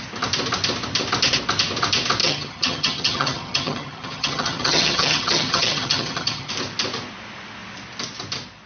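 A cat pawing and scratching rapidly at a glass cabinet door, a fast, irregular clatter of taps that is busiest around the middle and dies down near the end.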